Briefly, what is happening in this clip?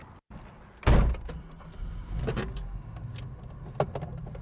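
Keys and door clicks.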